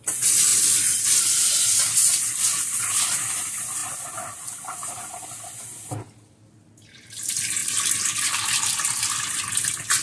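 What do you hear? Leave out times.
Kitchen tap water running into a small stainless steel saucepan to rinse rice. It comes in three spells.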